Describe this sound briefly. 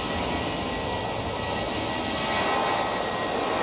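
Boeing 737 airliner's jet engines running at high power as it rolls along the runway.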